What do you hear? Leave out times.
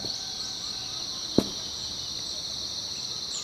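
Steady high-pitched chirring of insects.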